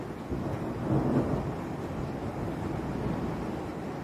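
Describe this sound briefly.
Thunder rumbling.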